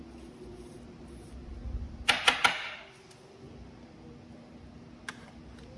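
Hard clear plastic card holder being handled and closed around a trading card: a quick run of sharp plastic clicks about two and a half seconds in, then a single click near the end.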